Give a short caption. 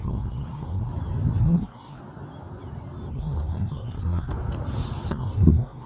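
Insects trilling in one steady, high-pitched drone.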